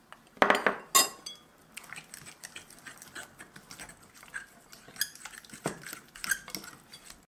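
Metal utensil knocking against a small glass bowl, a few sharp clinks about a second in, as the last of the starch powder is scraped out. Then a utensil stirring batter in a glass mixing bowl, with light clicks and scrapes against the glass.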